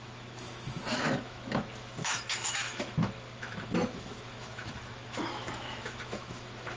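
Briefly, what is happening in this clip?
Handling noises at a repair bench: a string of separate clicks and knocks as a phone logic board is unclamped from its metal-clamped holder and laid down, and tools are moved about. A steady low hum runs underneath.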